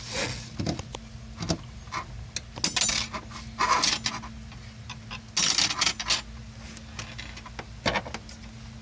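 Hands handling a bungee cord and twine close to the microphone: scattered rustles, scrapes and small clicks, with a few louder rustling bursts, over a faint steady hum.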